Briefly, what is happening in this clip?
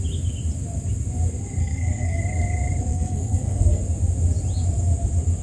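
Steady high-pitched insect drone over a constant low rumble.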